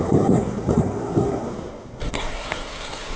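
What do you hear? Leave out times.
Thunderstorm.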